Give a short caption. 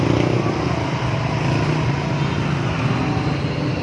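Slow traffic in a jam: motorcycle and car engines running together in a steady wash of engine noise.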